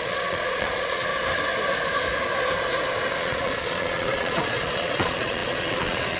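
Metropolitan Railway E class tank locomotive No. 1 passing close by with its train of coaches: a steady hiss of steam mixed with the running noise of the coaches' wheels on the rails.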